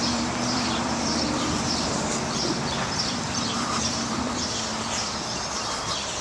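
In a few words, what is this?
birds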